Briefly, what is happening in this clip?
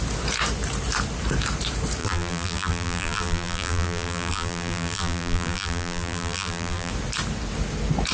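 A mother dog grooming her puppy, licking and nibbling its coat.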